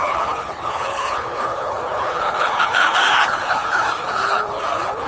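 A large flock of white laying hens clucking and calling all at once in a dense, continuous din, swelling louder about two and a half seconds in.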